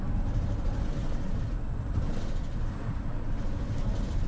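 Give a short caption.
A city bus driving, heard from inside the cabin: engine and road noise as a steady, mostly low-pitched rumble.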